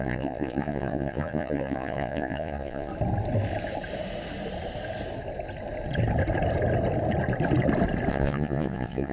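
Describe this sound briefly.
Scuba diver breathing through a regulator underwater.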